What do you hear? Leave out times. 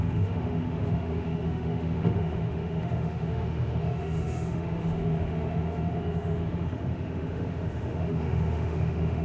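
Excavator's diesel engine running steadily under load while the bucket works.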